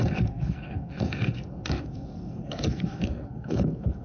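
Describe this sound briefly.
Soft slime being poked, pressed and pulled apart by hand.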